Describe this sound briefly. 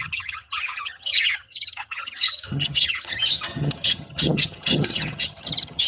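A flock of budgies chattering, a dense, continuous stream of short, fast chirps and warbles.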